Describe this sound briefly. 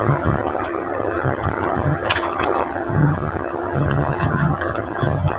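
Paper and sticky tape crinkling and rustling as a homemade taped paper blind bag is handled, snipped open with scissors and its smaller paper packets pulled out, with many short sharp crackles over a steady background noise.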